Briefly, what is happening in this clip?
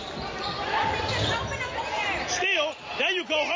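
Basketball game in a gym: a ball bouncing on the hardwood floor with repeated low thumps, high shoe squeaks and voices echoing in the hall.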